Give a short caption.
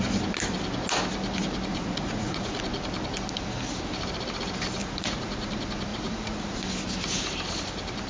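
Handling noise from an HTC Sensation 4G smartphone: its back cover scrapes and rubs against the body as it is fitted over the battery, with a series of sharp clicks as it snaps into place and as the phone is handled.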